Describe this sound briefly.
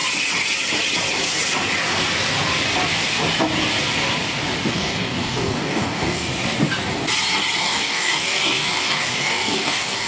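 Steam train running past: a steady hiss of steam from the locomotive.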